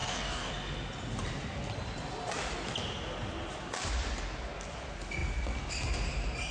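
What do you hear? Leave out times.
Badminton rallies in a sports hall.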